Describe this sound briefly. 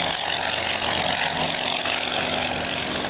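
Percival Pembroke's twin Alvis Leonides nine-cylinder radial engines at take-off power on the take-off run.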